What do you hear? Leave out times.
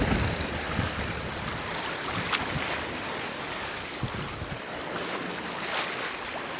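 Water rushing and splashing along the hull of a Colvic Victor 34 sailing yacht under way through choppy water, with several sharper splashes as the bow meets the waves.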